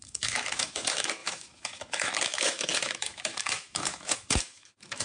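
Crinkly plastic wrapping being peeled off an L.O.L. Surprise toy ball: a dense run of crackling that starts about half a second in, with one sharp click shortly before it stops near the end.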